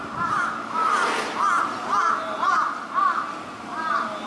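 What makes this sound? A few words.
bird calls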